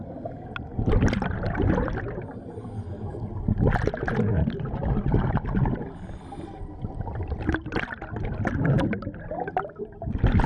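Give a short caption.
Scuba regulator exhaust.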